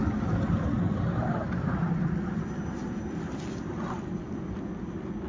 Sound effects > Vehicles
final bus 25
hervanta, finland, bus